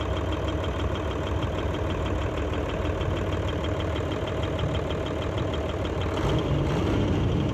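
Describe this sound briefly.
Hino J08C six-cylinder diesel truck engine idling with an abnormal noise, which the mechanic traces to the engine-driven air compressor.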